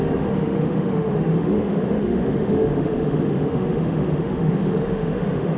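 Propane forced-air heater running: a steady, even drone of its fan and burner.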